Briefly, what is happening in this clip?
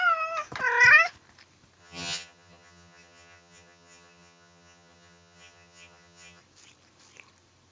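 Domestic cat meowing.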